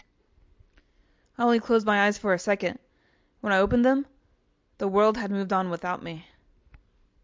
Speech > Solo speech
A mysterious, time-shifted moment that works well for sci-fi dramas or eerie thrillers.